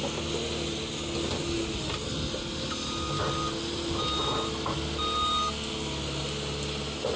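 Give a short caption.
Cat 289D compact track loader's diesel engine running and changing speed as it works, with its reversing alarm beeping in several runs. A few sharp knocks break through.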